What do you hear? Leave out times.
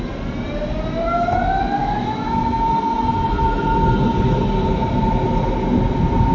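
Berlin S-Bahn class 481 electric multiple unit pulling away from a platform.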